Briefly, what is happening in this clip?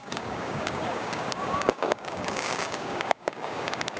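Consumer fireworks rockets launching and bursting.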